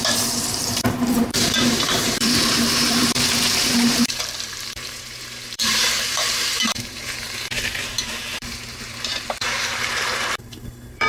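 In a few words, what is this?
frying food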